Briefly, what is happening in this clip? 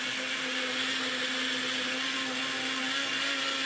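Electric countertop blender running steadily, blending a banana and powdered-milk shake, its motor holding one steady pitch.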